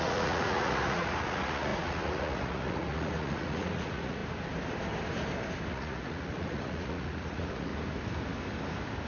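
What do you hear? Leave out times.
Long freight train of autorack cars rolling past at close range, a steady rumble and clatter of steel wheels on rail.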